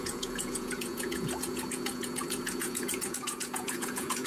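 Wire whisk beating eggs in a metal bowl: a fast, fairly even run of light metallic clicks that grows denser about halfway through. Under it, the steady hum of the Ikea TILLREDA induction cooktop running at high power.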